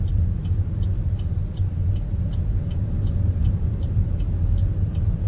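Car driving, heard from inside the cabin: a steady low rumble of engine and tyres. Over it, a turn-signal indicator ticks evenly about three times a second.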